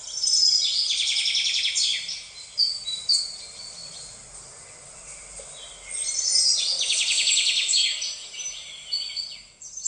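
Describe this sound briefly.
Birdsong.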